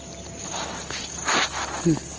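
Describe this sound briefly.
Steady high-pitched insect chorus.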